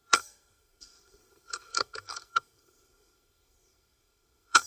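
FX M4 precharged pneumatic air rifle firing twice, about four and a half seconds apart, each shot a single sharp crack. In between, a quick run of clicks as the action is cycled to chamber the next pellet from the magazine.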